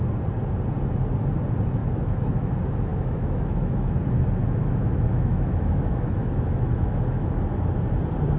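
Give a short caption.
Steady road and engine noise inside the cabin of a Ford Mustang cruising at highway speed.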